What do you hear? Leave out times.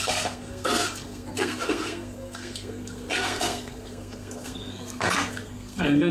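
Eating sounds of biryani being eaten by hand: scattered chewing and mouth noises with a couple of sharp clinks of crockery, over a steady low hum.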